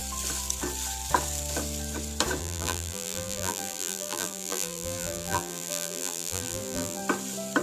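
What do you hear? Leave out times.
Wooden spatula stirring and scraping grated raw jackfruit and coconut thoran around a nonstick pan, in quick irregular scrapes and ticks, with a light sizzle from the hot pan underneath.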